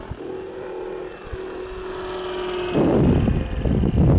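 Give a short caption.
700-size electric RC helicopter flying at low headspeed: a steady rotor hum with a higher motor whine that bends up and down in pitch as it manoeuvres.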